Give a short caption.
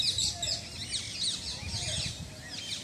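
Parrots and a woodpecker giving repeated bursts of rapid, high-pitched calls: alarm and mobbing calls at land monitors climbing their coconut tree.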